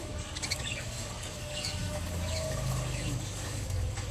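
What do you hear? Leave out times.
Budgerigars chirping and chattering in a cage, with a steady low rumble underneath.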